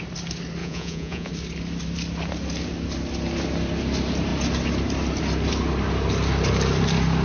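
Footsteps on a wet dirt path, with the steady low hum of an engine growing louder toward the end.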